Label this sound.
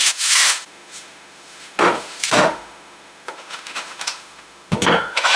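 kitchen tap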